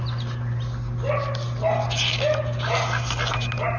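A pet animal making a handful of short, soft calls, each dipping slightly in pitch, over a steady low hum.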